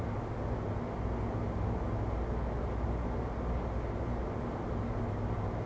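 Steady low rumble and hiss of background noise with a faint hum, even throughout, with no distinct knocks or swishes standing out.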